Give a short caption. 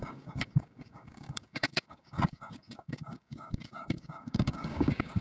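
Kitchen knife slicing through firm pine mushrooms and tapping on a cutting board: a run of irregular sharp clicks and knocks.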